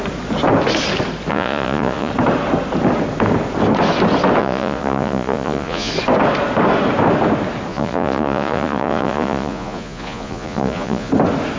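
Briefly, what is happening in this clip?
Arena crowd noise: a steady din of spectators with scattered shouts and calls.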